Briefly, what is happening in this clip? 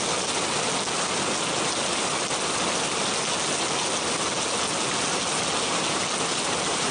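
Steady rainfall: a constant, even hiss of many drops with no breaks.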